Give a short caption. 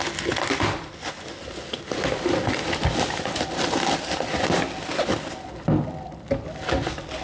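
Plastic bubble wrap crinkling and rustling as it is pulled off and peeled away from a boxed computer power supply, with a scatter of small crackles.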